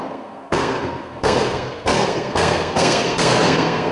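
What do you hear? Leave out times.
A series of heavy, echoing thuds.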